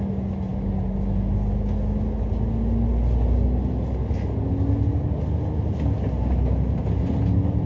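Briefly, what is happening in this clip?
Dennis Enviro500 MMC double-decker bus engine and drivetrain heard from inside the upper deck, with a low rumble.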